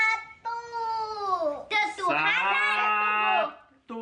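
Long, drawn-out vocal sounds from a child: one held, slowly falling note about a second long, then a held note of about one and a half seconds in which a lower voice joins, cut off just before the end.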